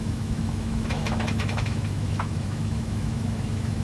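Hushed outdoor ambience around a golf green, with a faint steady low hum and a few soft ticks. A single light click about two and a half seconds in is the putter striking the ball.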